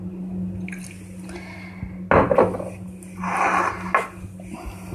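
A glass bottle of balsamic vinegar being handled and set down with a sharp knock about two seconds in, followed by a short rustle and a small click, over a low steady hum.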